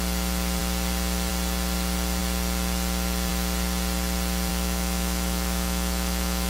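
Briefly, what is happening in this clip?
Steady electrical mains hum, a low buzz with evenly spaced overtones, over a faint hiss that does not change throughout.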